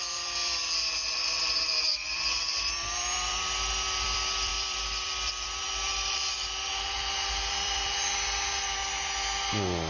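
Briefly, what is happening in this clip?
Ryu RDG 3.2 mini die grinder switched on, spinning up to a steady high whine as its small disc grinds and trims the edge of a plastic part.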